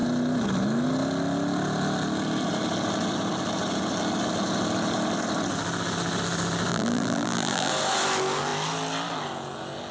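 Two drag cars' engines running on the starting line, held at a steady pitch with a couple of brief dips and recoveries in revs. Near the end the cars launch, with a loud noisy surge as the revs climb.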